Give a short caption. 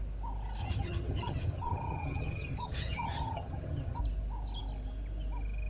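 Frogs calling in a steady chorus.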